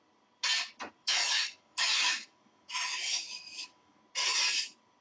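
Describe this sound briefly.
A spoon scraping pineapple pieces out of a bowl into a pan of boiling sauce.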